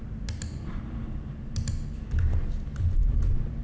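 A few faint, sharp clicks from a computer mouse and keyboard, some in quick pairs. A couple of dull low thumps come about two and three seconds in.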